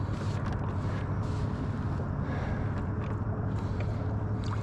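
Boat motor running steadily, moving the boat: a constant low hum with a faint steady whine above it.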